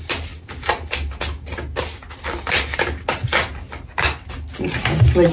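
Tarot cards being shuffled by hand, a run of short, irregular card clicks and snaps. A brief low vocal sound comes near the end.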